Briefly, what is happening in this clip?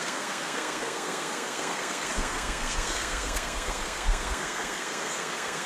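Creek water rushing steadily past, an even wash of sound.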